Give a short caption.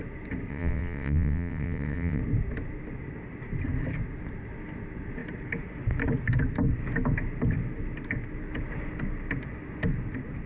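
Kayak on the water: paddle splashes and water lapping.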